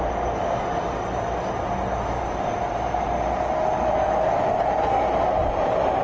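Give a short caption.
Tokyo Metro 10000 series electric train running on the line, heard from inside the car.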